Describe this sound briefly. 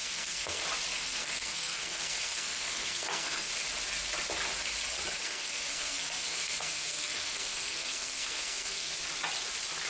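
Small whole fish deep-frying in hot oil in a wok: a steady sizzle with constant crackling and a few louder pops.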